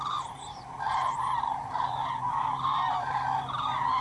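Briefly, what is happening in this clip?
A large flock of common cranes calling in flight overhead, many overlapping trumpeting calls.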